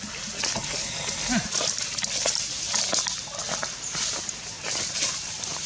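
Irregular rustling, crackling and snapping of leaves and twigs in forest undergrowth as monkeys move about, with a series of sharp clicks.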